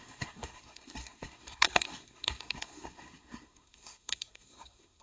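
A dog paddling through lake water, its strokes making quick irregular splashes and sloshes, loudest about one and a half seconds in and dying away near the end.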